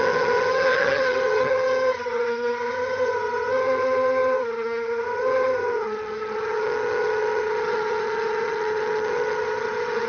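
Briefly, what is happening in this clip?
Brushless 2204 motors and propellers of a small RC multirotor whining steadily, heard from the onboard camera.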